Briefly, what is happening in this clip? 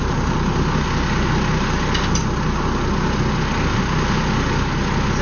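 A motorboat's engine running steadily, heard from on board, with a constant low hum.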